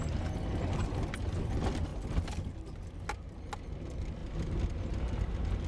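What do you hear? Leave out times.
Jeep crawling over a rough, rocky dirt trail: a steady low rumble of engine and drivetrain, broken by frequent short knocks and rattles from the bouncing vehicle.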